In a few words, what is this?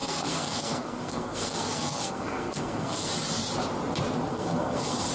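knife sharpening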